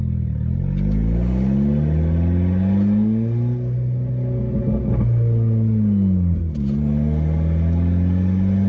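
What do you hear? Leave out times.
Straight-piped Volkswagen GTI exhaust heard from inside the cabin while driving. The engine note climbs and drops several times as the car accelerates and shifts.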